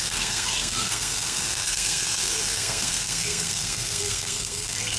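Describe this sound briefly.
Minced beef sizzling steadily as it fries on a flat tawa griddle, turned over with a spatula.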